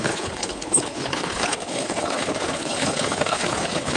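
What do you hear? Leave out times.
Horse-powered sweep-driven burr mill grinding ear corn.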